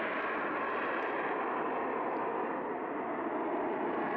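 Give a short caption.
Eurofighter Typhoon's twin jet engines at high power as the fighter climbs away after a touch-and-go, a loud, steady jet noise.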